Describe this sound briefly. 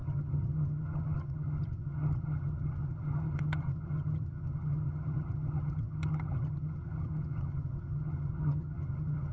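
Wind rushing over the microphone of a camera mounted on a road bike moving at racing speed, a steady low rumble together with tyre noise on concrete. A few faint clicks show through it.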